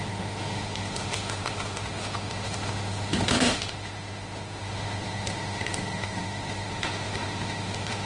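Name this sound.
plastic packaging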